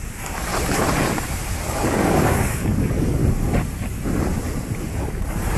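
Wind rushing over the microphone together with a snowboard sliding and scraping over snow, a noisy rush that swells and fades every second or two.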